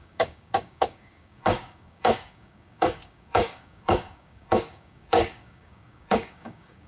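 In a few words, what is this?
tool strikes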